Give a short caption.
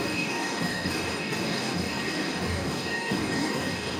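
School lyre and drum band playing: metal bell lyres ringing in sustained tones over a dense beat of marching drums.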